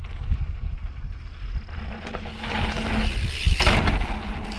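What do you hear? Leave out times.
Wind buffeting the microphone, mixed with rumbling and rattling from a mountain bike rolling over a dirt trail.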